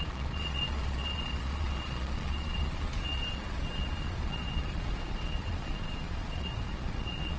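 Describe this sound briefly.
Alley ambience: a steady low rumble of air-conditioning units and traffic, with a vehicle's reversing alarm beeping in a steady high-pitched series.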